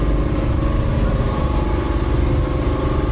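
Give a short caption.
Boat engine running steadily while the boat is under way, a constant drone with a low rumble.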